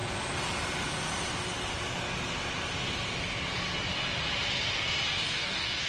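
Jet airliner engines running at power, loud and steady, with a high whine over the noise. The sound cuts off abruptly near the end.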